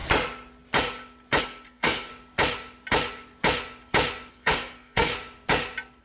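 Hammer striking the front hub carrier of a Range Rover L322 beside the lower ball joint, about two sharp metal-on-metal blows a second, each with a short ringing decay, as he tries to shock the seized ball joint taper loose; it does not release.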